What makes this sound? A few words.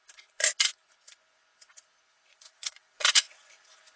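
hand tools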